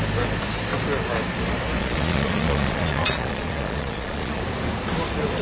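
Steady low rumble of city traffic, with one sharp click of a knife against a china plate a little over two and a half seconds in, as chopped onion is scraped into a bowl.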